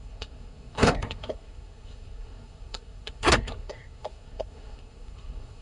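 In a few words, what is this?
door locks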